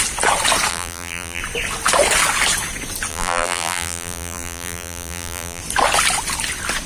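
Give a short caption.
Hands splashing and sloshing in shallow river water at a muddy bank, in about half a dozen separate bursts.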